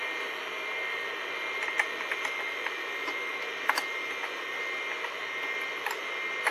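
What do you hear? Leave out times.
Computer keyboard keys clicking one at a time, about ten sharp, irregularly spaced keystrokes as a DOS command is typed. Under them runs the steady hum and hiss of the running 286 PC.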